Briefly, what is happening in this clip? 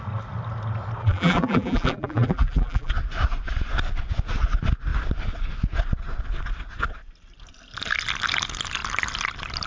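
Water from a kitchen sink's pull-down sprayer faucet rushing and splashing directly onto the GoPro HERO3 as it is washed.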